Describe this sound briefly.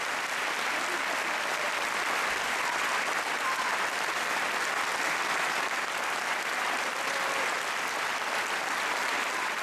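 Large audience applauding steadily and at length, with a few faint voices calling out over the clapping.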